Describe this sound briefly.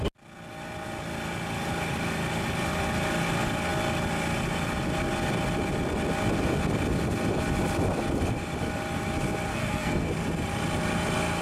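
Boat's outboard motor running steadily under way.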